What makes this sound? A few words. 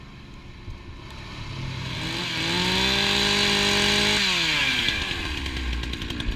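chainsaw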